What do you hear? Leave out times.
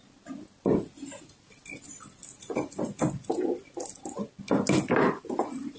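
Metal teaspoon clinking and scraping in irregular short strokes as sambal is scooped and spread over a soft popiah wrapper.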